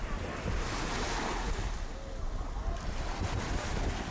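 Small waves breaking and washing up on a sandy shore, with a louder surge of surf about a second in. Wind buffets the microphone throughout with a low rumble.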